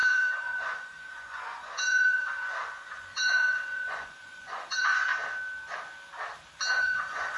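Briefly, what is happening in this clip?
Model steam locomotive with onboard sound running on a model railway.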